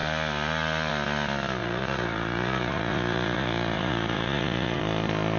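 Motorcycle engine working under a heavy load of teak logs, its note rising and falling with the throttle for the first few seconds, then holding steadier as the bike comes closer.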